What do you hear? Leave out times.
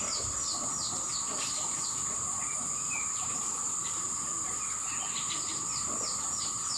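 Outdoor insect and bird chorus: a steady high insect drone and a lower steady buzz, with long runs of rapid descending chirps. A few soft knocks and scrapes from a hand trowel working planter soil.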